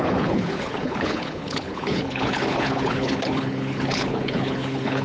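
Wind buffeting the microphone over a boat deck, with a few light knocks, then a steady engine hum that sets in about two seconds in and holds.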